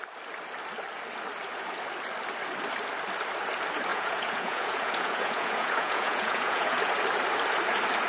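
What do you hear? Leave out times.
Shallow stream running over stones, a steady watery rush.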